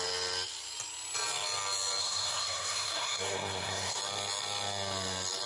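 Angle grinder running, its disc grinding down melted plastic lugs on a MAXTRAX recovery board: a steady motor whine under a grinding hiss, the tone dropping out briefly about a second in.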